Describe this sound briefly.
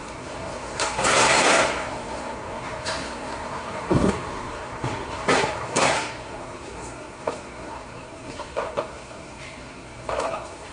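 Metal clinks, knocks and scrapes of a 2006 Ford F350's front brake caliper being worked onto its bracket over new pads by hand, with its bolts being started. The sounds come in irregular short bursts.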